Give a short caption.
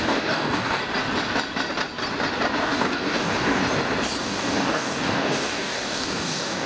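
Freight cars of a long CSX train, mostly covered hoppers, rolling steadily past on steel wheels with a continuous rumble and clack over the rail.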